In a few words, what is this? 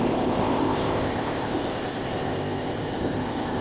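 surf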